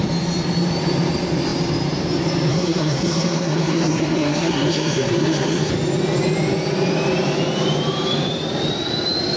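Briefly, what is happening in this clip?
Enstrom 480B turbine helicopter's Rolls-Royce Model 250 turboshaft spooling up just after light-off.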